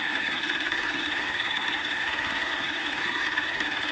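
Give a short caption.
Milling machine running with a steady whine as its spinning cutter takes a light skimming pass across the top of an aluminum block.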